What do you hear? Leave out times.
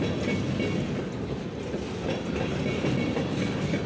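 Freight train of gondolas, tank cars and boxcars rolling past.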